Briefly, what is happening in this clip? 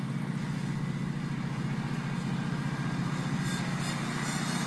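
Ventrac 4500K compact tractor's air-cooled 31 hp gas engine running steadily under load while its front mower cuts through tall grass and brush.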